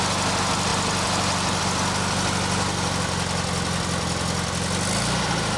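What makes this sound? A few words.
car engine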